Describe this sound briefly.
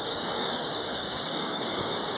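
Steady high-pitched insect chorus, an unbroken drone that holds the same pitch and level, over a faint low hiss.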